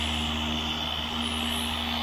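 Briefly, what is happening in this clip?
A handheld power sanding tool running steadily against a car's steel body panel with a high whine, abrading old paint and surface rust down toward bare metal. A steady low hum runs underneath.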